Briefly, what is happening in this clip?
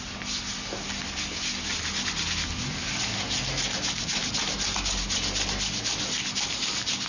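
Hands rubbing shaving foam over a bald scalp, close to the microphone.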